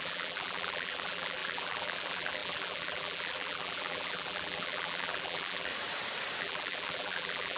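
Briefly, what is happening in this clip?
Fast mountain stream rushing and churning around boulders, a steady wash of water noise.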